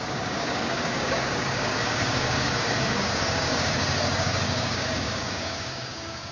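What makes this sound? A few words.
vehicle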